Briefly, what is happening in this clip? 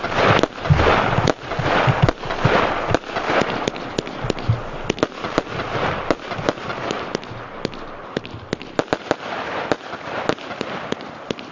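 Piromax Hadron 4-in-1 fireworks cake, a 100-shot battery of 25 mm tubes, firing shot after shot.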